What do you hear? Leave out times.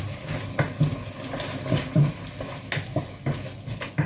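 A spatula stirring and scraping food around a wok over a faint sizzle.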